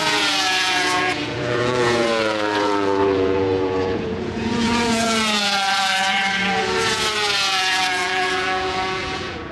Castle Donington, UK - British Motorcycle Grand Prix 2002 ... 500cc ...
500cc motorcyle warm up ... Starkeys ... Donington Park ... warm up and associated noise ... Sony ECM 959 one point stereo mic to Sony Minidisk ...
14 July 2002, 10:00